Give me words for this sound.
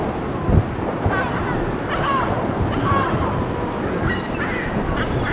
Soundscapes > Nature
lake shore-day 2
Ambient recording in a lake shore. Medium wind. Some seagulls and dogs might be heard.
dogs, lake, shore, waves, wind